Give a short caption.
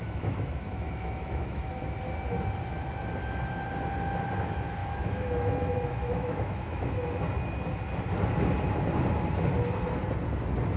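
Keio 8000 series train's Hitachi SiC-VVVF inverter and traction motors whining.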